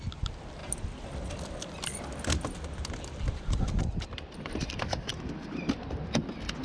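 Irregular knocks and taps as a landed bluefish is swung over the pier rail and flops against the wooden deck boards, over a steady low rumble.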